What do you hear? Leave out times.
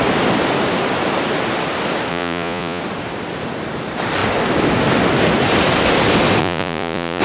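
Ocean surf: waves breaking and foam washing in a continuous rushing hiss.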